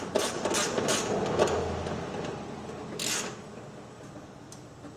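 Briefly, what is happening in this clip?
Irregular clicks and knocks of hand tools and the hard plastic grass-catcher chute being worked against a riding mower's deck.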